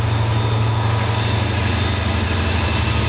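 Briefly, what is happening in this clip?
Diesel locomotive of a freight train passing close by.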